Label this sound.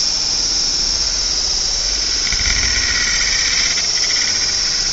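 fish splash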